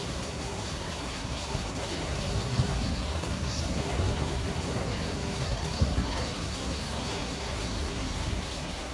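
Steady rain shower, drops pattering densely on surfaces, over a low rumble. There are a few faint high chirps around the middle, and the rain eases slightly near the end.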